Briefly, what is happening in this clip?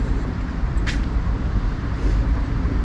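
Outdoor street ambience dominated by a steady low rumble.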